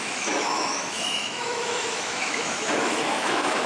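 Electric 1/10-scale rubber-tire touring cars racing: a high motor whine that glides up and down in pitch as the cars speed up and slow down, over a steady rushing noise.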